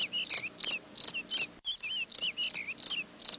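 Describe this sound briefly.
Insects chirping, cricket-like.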